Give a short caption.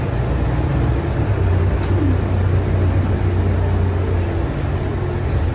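Mercedes-Benz O530 Citaro single-decker bus heard from inside the cabin, its diesel engine and drivetrain running with road noise as it drives. The engine note swells and eases in stretches as the bus pulls away and gathers speed.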